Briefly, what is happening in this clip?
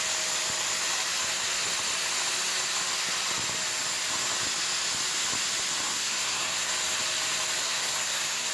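Handheld electric angle grinder with a white disc running steadily with a constant motor whine, grinding and smoothing a small metal part held against the disc.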